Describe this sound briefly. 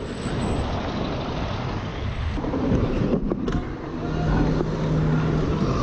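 City street traffic heard from a moving kick scooter: wind rush on the microphone and the wheels rolling on asphalt, with a tour bus running close alongside.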